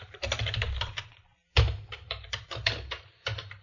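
Typing on a computer keyboard: quick runs of keystrokes with a short pause about one and a half seconds in.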